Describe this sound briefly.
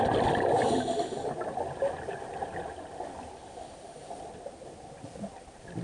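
Scuba diver breathing through a regulator underwater.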